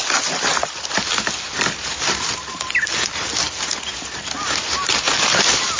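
Dry dead grass and stalks rustling and crackling underfoot and under hand, with irregular sharp snaps of brittle stems.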